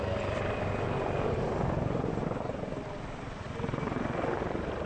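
Light helicopter flying a display pass overhead: the steady beat of its rotor and the whine of its engine, dipping briefly about three and a half seconds in before coming back.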